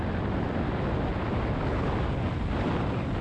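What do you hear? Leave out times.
Wind buffeting the microphone in the open back of a moving pickup taxi, a steady loud rumble with the truck's road noise underneath.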